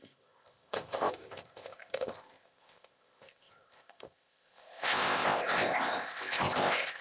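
Wet concrete mix poured from a bucket onto steel reinforcing mesh in a slab form: a loud rushing, gritty slide of about two and a half seconds, beginning about four and a half seconds in. Before it come a few quiet knocks and scrapes.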